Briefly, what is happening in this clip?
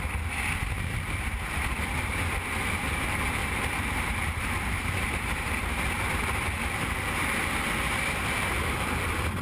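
Freefall wind rushing over a skydiving camera's microphone.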